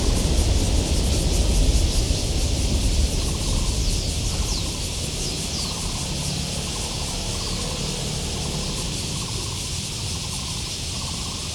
羊稠坑 Yangchoukeng, Luzhu Dist. - For high - speed rail track
For high - speed rail track, Cicada and birds sound, Dog, Chicken cry, The train runs through
Zoom H2n MS+XY
Taoyuan City, Taiwan